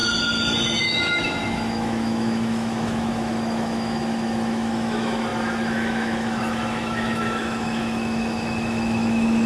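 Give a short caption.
R46 New York City subway train pulling into an underground station.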